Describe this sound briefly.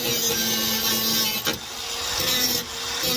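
Angle grinder grinding down steel weld beads, its motor note sagging and recovering as the disc bites. The sound dips briefly and builds back up several times.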